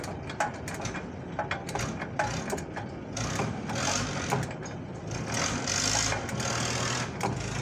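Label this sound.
ratchet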